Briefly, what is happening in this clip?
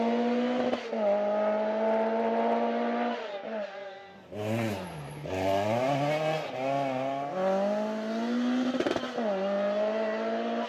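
Lancia 037 Group B rally car's supercharged four-cylinder engine at full throttle on three passes. The pitch climbs in long sweeps and drops sharply at each upshift, with short lifts off the throttle between.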